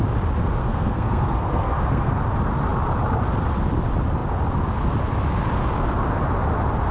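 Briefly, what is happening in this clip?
Steady road noise from a car driving on a city road: engine and tyre noise with no sudden events.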